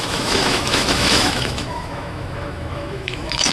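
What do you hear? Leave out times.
Hard, dry clay biscuits clinking and clattering against each other as a handful is scooped out of a plastic bag, with plastic rustling.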